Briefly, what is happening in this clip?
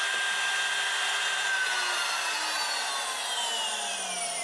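CNC spindle motor driven by a variable-frequency drive, running with a steady high whine.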